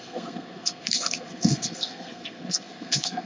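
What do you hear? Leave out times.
Scattered light clicks and rustles of a trading card being handled and turned in the fingers.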